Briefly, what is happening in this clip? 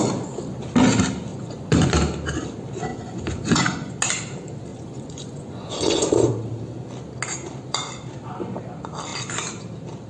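Metal spoon clinking and scraping against a bowl while eating, in irregular sharp clicks.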